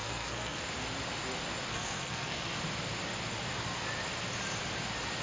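Steady, unbroken high-pitched trill of insects chorusing, likely crickets, over a faint outdoor hiss.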